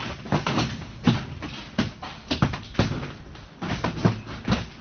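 Hailstones hitting a metal barn and the ground around it: irregular sharp knocks, several a second, some much louder than others.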